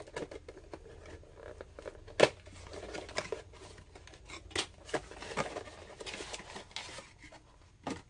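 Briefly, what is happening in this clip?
A cardboard processor retail box being opened and its contents handled: packaging tearing and rustling, with scattered clicks and taps.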